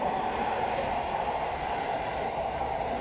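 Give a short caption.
A JR West 223 series electric train pulling into the platform close by, slowing as it arrives.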